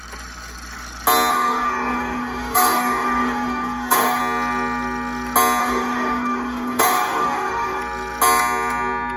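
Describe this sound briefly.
Korean regulator wall clock striking on its coil gong.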